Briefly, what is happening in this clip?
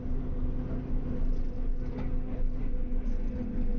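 Inside a moving city bus: a steady engine and road drone with a constant hum, and loose windows and fittings rattling in short, irregular bursts.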